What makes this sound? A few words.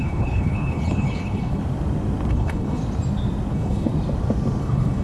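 level crossing alarm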